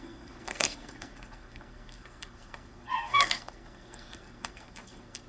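Capuchin monkey eating corn on the cob, with small crunching clicks as she bites the kernels. About three seconds in she gives one short, high-pitched squeak.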